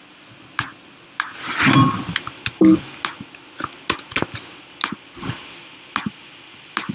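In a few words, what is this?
computer keyboard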